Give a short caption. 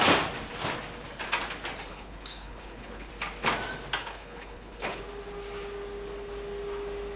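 Metal clanks and knocks as a wheeled rack of dough trays is pushed into a tall stainless-steel cabinet and its door handled.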